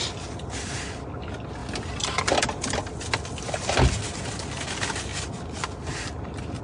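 Car centre-console armrest lid being handled: a short rattle about two and a half seconds in, then one loud, sharp clunk as the lid is shut about a second and a half later.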